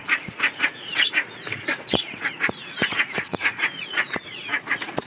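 Birds chirping: a busy, irregular stream of short, high calls, several a second, each sliding downward, with occasional sharp taps among them.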